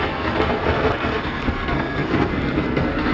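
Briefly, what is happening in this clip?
1930s Walker Fenn clockwork O gauge tinplate locomotive running on tinplate track, its wheels clattering over the rail joints with many small clicks.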